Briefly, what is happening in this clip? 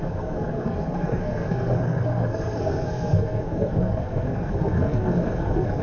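Steady underwater rumble and hiss picked up by a camera in its waterproof housing.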